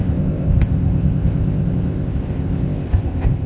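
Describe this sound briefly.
Diesel railcar's engine running steadily under power as the train pulls away from the station, heard from inside the car.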